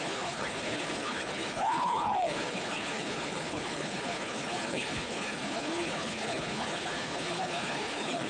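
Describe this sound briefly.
Steady rush of a waterfall pouring into a rock plunge pool, with faint voices underneath.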